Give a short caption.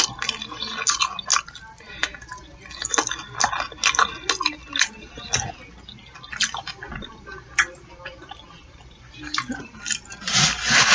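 Close-up eating sounds of fried chicken wings: chewing and sucking on the meat and bones, with scattered wet mouth clicks and smacks.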